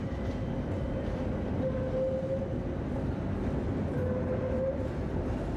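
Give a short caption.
Milan metro train running: a steady rumble of wheels on rail with a faint whine that wavers in pitch and swells now and then.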